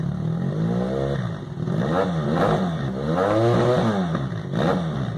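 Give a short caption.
Motorcycle engine idling through an aftermarket slip-on silencer, with throttle blips that rise and fall several times.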